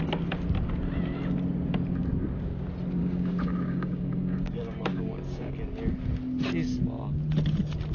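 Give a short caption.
Wind buffeting the microphone over open water, with a low steady hum that shifts in pitch now and then.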